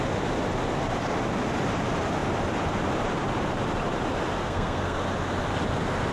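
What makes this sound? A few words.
surf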